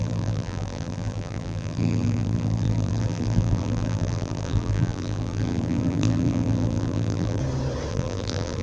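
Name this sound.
humming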